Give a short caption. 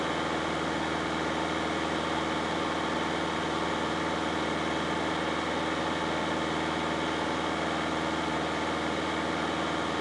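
Light aircraft's engine and propeller droning steadily, heard from inside the cabin in cruise flight.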